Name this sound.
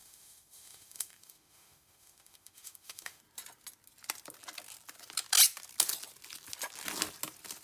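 paper packaging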